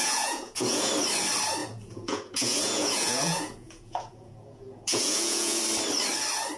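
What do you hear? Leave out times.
Kawasaki HPB-302 electric pressure washer running, its motor and pump humming under the hiss of a wide fan spray hitting a concrete wall. It comes in about six spells that start and stop abruptly.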